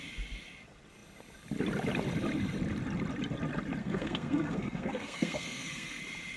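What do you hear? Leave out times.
Scuba diver breathing through a regulator underwater.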